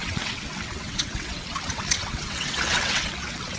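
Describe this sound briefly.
Small lake waves lapping and splashing at the shore, with a steady low wind rumble on the microphone.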